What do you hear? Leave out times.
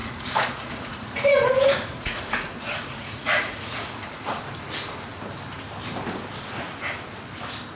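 A papillon and a shih tzu whimpering and yipping with excitement as they greet their owner, over scattered clicks and scuffles.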